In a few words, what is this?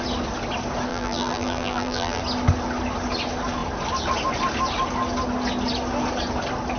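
rooster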